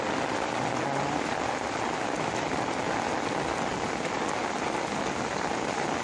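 Steady rain falling: a dense, even hiss that holds at the same level throughout, with no pauses.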